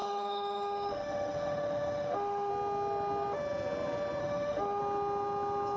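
Wantech railway level-crossing alarm sounding its two-tone warning, the tone switching about every second, over the noise of a passenger train passing slowly through the crossing.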